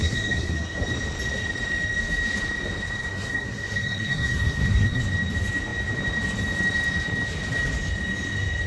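Boxcars of a CSX manifest freight train rolling past: a low rumble of wheels on rail, with a steady high-pitched wheel squeal held on one pitch throughout.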